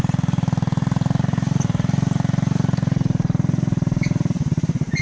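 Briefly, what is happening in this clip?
A steady low engine drone running without change, with a few faint clicks over it.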